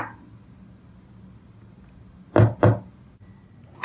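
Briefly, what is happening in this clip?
Small magnetic balls clicking sharply as they snap together, one after another at an irregular pace.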